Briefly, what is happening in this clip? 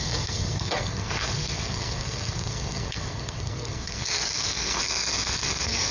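Tomahawk steak sizzling on a grill grate, a steady hiss with a few sharp pops of fat.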